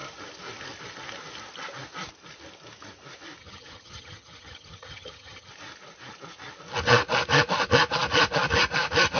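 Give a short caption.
Steady chirring of night insects.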